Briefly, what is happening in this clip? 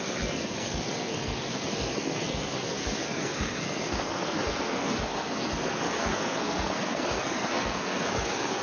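Loud, steady rushing of a mountain river's fast water or cascade, an unbroken hiss of white water.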